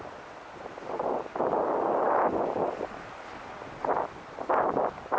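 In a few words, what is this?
wind noise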